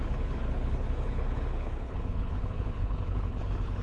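BMW R1250GS Adventure's boxer-twin engine running steadily as the motorcycle rolls along a muddy dirt trail, with an even rush of wind and tyre noise over it.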